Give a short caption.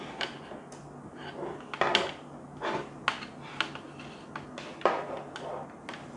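Hands handling power cables and small plastic plug connectors of LED tube lamps: a series of sharp plastic clicks and taps with soft rustling of the cords between them.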